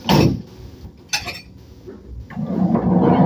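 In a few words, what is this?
dish rinsing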